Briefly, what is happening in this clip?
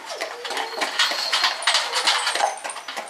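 Sled dogs moving about in a kennel barn: scattered clicks and rustles.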